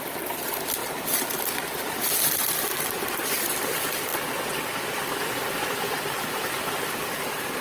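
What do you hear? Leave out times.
Small stream of foamy wastewater running and trickling over fallen branches, a steady rushing of water.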